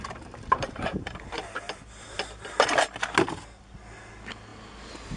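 Objects being handled among the contents of a dumpster: scattered clicks, knocks and rustles, with a cluster of sharper knocks about two and a half seconds in, then quieter with a few light ticks.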